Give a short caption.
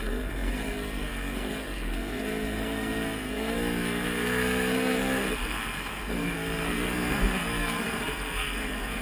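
Dirt bike engine running hard, its pitch climbing and dropping again and again as the rider works the throttle and shifts, over a steady rushing noise.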